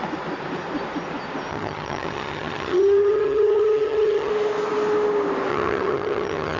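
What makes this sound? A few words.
steam whistle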